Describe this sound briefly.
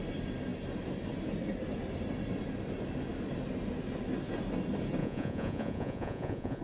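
Freight train rolling past, its wheels clicking over rail joints.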